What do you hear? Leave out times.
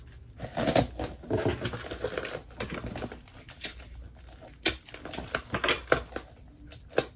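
Plastic bubble wrap crinkling and rustling in irregular bouts, with a few sharp crackles, as it is handled and wrapped around a ceramic mug, along with the rustle of a paper sheet being handled.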